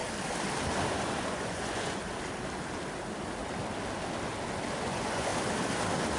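Ocean surf: a steady rush of waves washing in, growing a little louder near the end.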